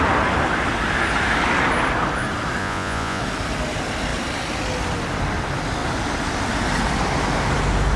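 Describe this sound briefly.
Town-centre road traffic.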